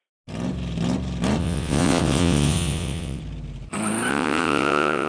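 Car engine revving hard in two edited clips. In the first, the pitch climbs and drops several times; a sudden cut about three and a half seconds in leads to the second, where the pitch climbs steadily and then levels off.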